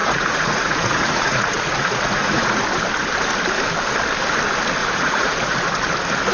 Pačkėnai, Lithuania, at beaver dam
river Viesa. beaver dam.